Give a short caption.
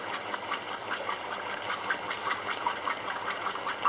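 Maytag commercial top-load washing machine running its wash cycle: a steady motor hum under a quick, even run of mechanical ticks.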